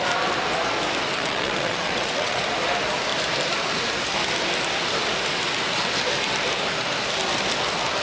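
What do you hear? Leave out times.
Model train cars rolling steadily past on the layout track, a continuous rumble and clatter of wheels, over the chatter of a crowded exhibition hall.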